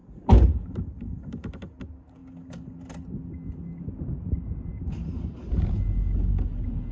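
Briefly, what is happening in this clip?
A driver climbing into a Honda S2000: rustling and clicks.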